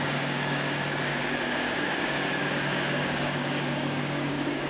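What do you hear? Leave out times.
Lexus LC500's 5.0-litre V8 idling steadily.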